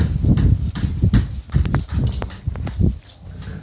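Irregular footsteps on a hard tiled floor, mixed with a few sharp clicks and knocks. The sounds thin out in the last second.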